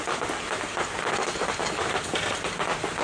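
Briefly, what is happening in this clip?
Small metallic clicks and taps of ring-terminal wire lugs and terminal studs being handled and fitted on an electric motor's terminal block.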